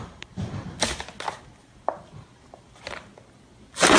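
A few light taps and scuffles, then about four seconds in a loud crinkling rustle as a cat tangles with a paper bag.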